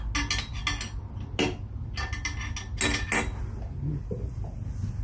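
Metal hand tool clinking against the puller bolts and steel pulling plate as the bolts are turned evenly to lift a Suzuki GT750's cylinder block and break its base seal. It is a string of sharp metal clinks with short ringing, stopping after about three and a half seconds.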